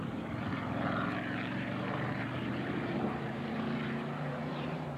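Chevrolet V8 of a Chaparral race car running at speed past the track, a loud sustained engine note.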